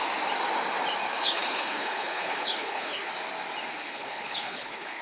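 Small birds giving short, high chirps every second or so over a steady background hiss.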